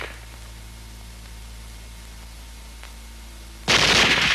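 A short burst of automatic fire from a select-fire carbine about three and a half seconds in, lasting under a second, over the steady low hum of an old film soundtrack.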